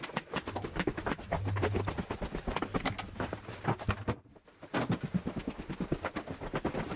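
Footsteps and handling knocks from a camera carried while walking, a run of irregular clicks and thuds with a low rumble. A little past halfway the sound drops out briefly, then the steps and knocks go on.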